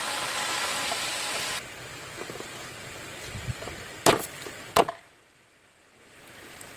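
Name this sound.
frying chicken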